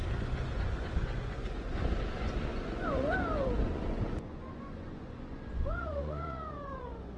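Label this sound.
rumble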